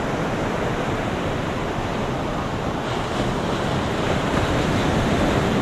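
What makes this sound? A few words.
surf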